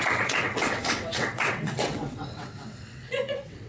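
A person clapping their hands, about eight claps at roughly four a second, fading out after two seconds.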